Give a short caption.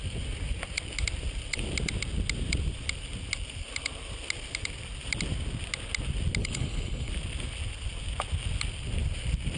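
Wind buffeting a GoPro microphone over the rumble of a mountain bike rolling along a dirt trail, surging and easing with speed.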